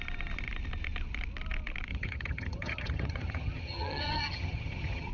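Manta flying roller coaster in motion: wind buffeting the onboard microphone over a steady rumble and rattle from the train on the track. About three and a half seconds in, a rider's voice cries out briefly.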